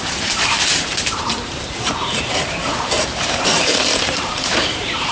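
Crackling and rustling of leaves: footsteps through dry leaf litter, then a banana plant's leaves being pulled and shaken, with a few faint bird calls behind.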